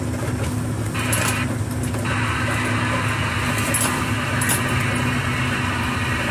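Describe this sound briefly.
Peterbilt dump truck's diesel engine running steadily at low speed, heard from inside the cab as a low drone.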